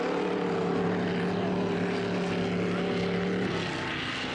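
Race truck engines running hard at full throttle, a steady engine note over loud engine noise; the strongest note drops away about three and a half seconds in.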